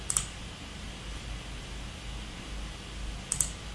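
Two computer mouse clicks, one just after the start and one near the end, over a faint low hum.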